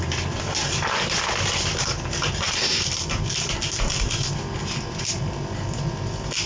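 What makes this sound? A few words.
paper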